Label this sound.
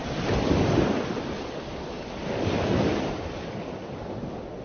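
ocean waves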